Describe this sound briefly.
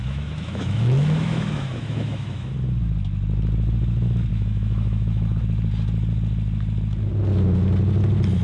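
Jeep Wrangler engine running low and steady.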